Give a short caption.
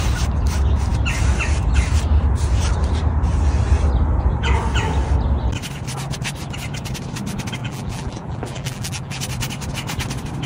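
Paintbrush bristles rubbing along a freshly painted wooden baseboard in short, repeated strokes. Birds call faintly in the background a few times.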